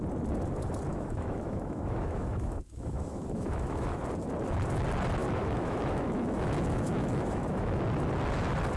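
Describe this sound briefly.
Wind rushing over the microphone with the rattle of a bike and its tyres running down a leaf-covered dirt trail at speed.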